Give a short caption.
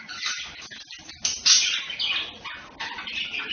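Budgerigars chattering: a dense, unbroken run of warbles, chirps and squawks.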